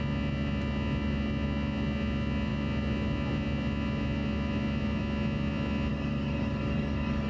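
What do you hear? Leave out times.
Cabin noise of an Airbus A321 in flight, heard from a window seat over the wing: its jet engines and the rushing air make a steady drone, with a constant low hum and several held tones.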